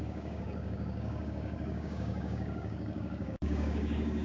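Speedboat engine running steadily, with water and wind noise over a low drone. It cuts out for an instant about three and a half seconds in and comes back louder.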